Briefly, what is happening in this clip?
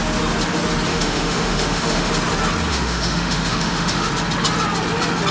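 New Holland tractor's diesel engine running steadily as it pulls a round baler through windrowed hay.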